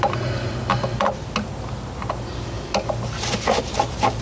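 Small screws being backed out of a Pentair IntelliFlo pump's cover panel with a Phillips screwdriver: scattered light clicks and taps, with a quicker run of ticks near the end, over a faint low hum.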